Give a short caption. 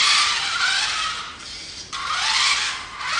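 Electric drive motor and gears of a 1/12-scale Tamiya TL01 radio-control car, driven in short spurts.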